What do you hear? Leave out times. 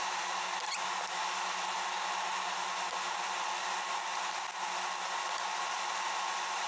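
Steady hum and blowing of a running air conditioner. Over it come a few light clicks and cloth rubbing as a pistol's slide and frame are wiped and handled.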